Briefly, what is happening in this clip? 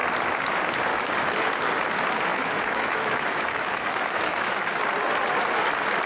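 Theatre audience applauding steadily, a dense, even clapping that holds at one level throughout.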